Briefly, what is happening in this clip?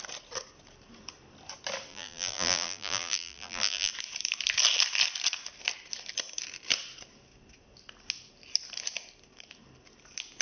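Small foil and plastic toy wrapper bags crinkled and torn open by hand, in two long spells of crackling rustle.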